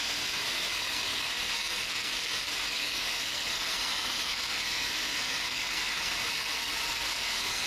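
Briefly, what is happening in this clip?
Band sawmill running steadily: the motor and band blade give a constant hiss with a thin steady whine.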